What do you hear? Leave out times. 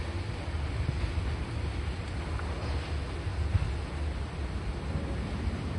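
Wind buffeting the microphone in a steady low rumble, over the Tobu Skytree Train electric train running away along the tracks as it pulls out.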